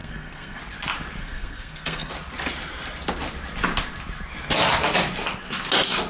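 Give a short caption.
Footsteps crunching over rubble and broken plaster on a hard floor, with scattered knocks and clicks. The louder crunches come in three bunches.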